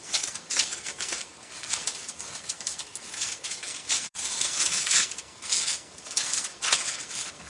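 Plastic embellishment packets rustling and scraping against a clear plastic storage box as they are flipped through by hand, in short irregular bursts of rustle.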